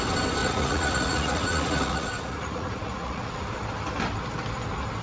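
Metal lathe boring out the bore of a spinning iron blank, the boring tool cutting with a steady high whine of several pitches over the machine's rumble. About two seconds in, the whine stops and only a quieter, lower machine rumble remains.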